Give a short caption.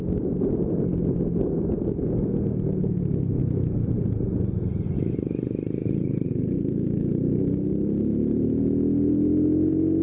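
Yamaha Factor 150's single-cylinder four-stroke engine heard from the rider's seat, pulling at steady revs with wind rumble on the microphone. The engine note shifts a couple of times as the revs change.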